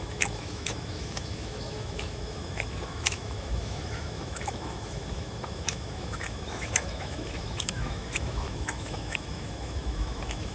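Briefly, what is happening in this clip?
Chewing and mouth sounds of a man eating rice and chicken curry by hand: scattered small wet clicks and smacks.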